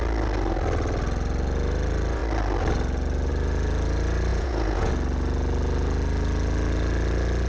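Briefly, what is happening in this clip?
Yamaha SR400's single-cylinder four-stroke engine running at a steady speed.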